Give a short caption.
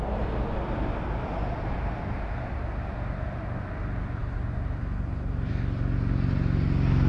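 Road traffic passing on a highway.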